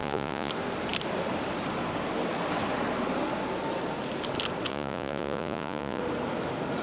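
Steady rush of wind on the microphone mixed with street traffic, with a few brief light clicks.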